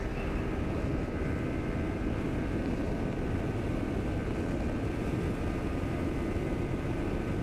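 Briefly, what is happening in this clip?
155 cc single-cylinder sport motorcycle engine running at speed with steady revs, mixed with heavy wind rush on the microphone.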